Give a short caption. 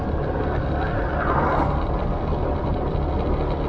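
Motorcycle engine running steadily at cruising speed, heard from the bike along with wind and road noise.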